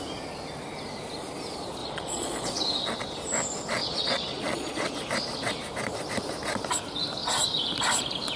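Short, quick scraping strokes of a sharpened steel striker shaving fine scrapings off a piece of fatwood, turning to scraping a small magnesium block near the end, with birds chirping faintly.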